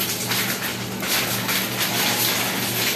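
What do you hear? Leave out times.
Water at a rolling boil in an uncovered stainless steel pot, bubbling and crackling steadily over a steady low hum.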